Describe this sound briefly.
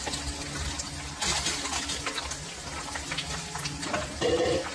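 Shrimp paste (alamang) and pork sizzling in a stainless-steel wok while a metal spatula stirs and scrapes through it, with sharp clinks of the spatula on the pan.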